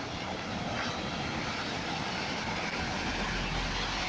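Steady rain and water running over a flooded street, a dense even hiss that slowly grows louder, with a low rumble coming in about three seconds in.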